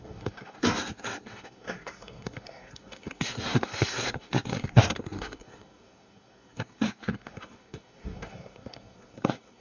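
Irregular rustling and clicking close to the phone's microphone, dense for the first five seconds or so, then only a few scattered clicks: handling noise.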